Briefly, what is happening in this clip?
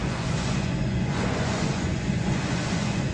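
Revolving carpet ski slope running: a steady motor-and-belt hum.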